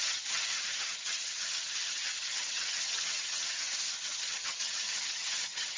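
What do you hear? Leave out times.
Flour-coated fish fillets frying in hot oil in a pan: a steady sizzle dotted with constant fine crackles and pops.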